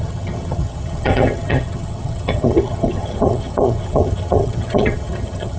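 A series of sharp metallic clicks and clinks, about two to three a second, from about a second in until near the end: a wrench working on the diesel injection pump's steel fuel lines.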